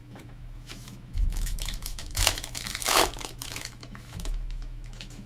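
Foil trading-card pack crinkling and tearing open by hand, loudest about two to three seconds in, then fading to softer rustling.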